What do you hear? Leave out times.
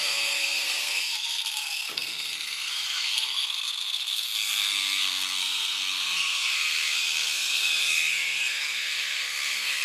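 A cordless DeWalt angle grinder runs and cuts through a plastic wiper cowl cover, its motor pitch dipping each time the disc bites into the plastic.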